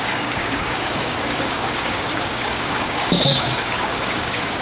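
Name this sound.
ambience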